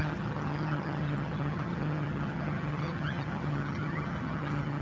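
Steady low hum and rumble of outdoor shore ambience, with a few faint, short rising bird chirps about three to four seconds in.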